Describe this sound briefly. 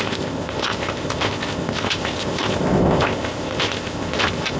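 Boots walking on bare lake ice.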